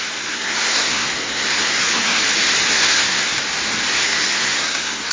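Heavy storm rain and wind as a steady rushing hiss, swelling slightly about a second in. There is a single small click near the end.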